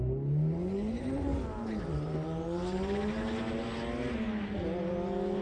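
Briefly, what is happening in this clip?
Turbocharged Honda GSR four-cylinder held at raised revs on the line, heard from inside the cabin.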